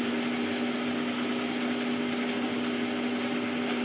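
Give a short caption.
John Deere tractor running steadily under load, driving a Krone round baler through its PTO shaft as the pickup takes in a heavy windrow.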